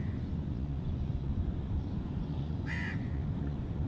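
A bird calling twice, short pitched calls at the start and about three seconds in, over a steady low background rumble.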